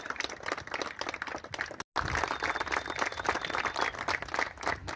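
Crowd applauding, many hands clapping, with a brief dropout to silence about two seconds in.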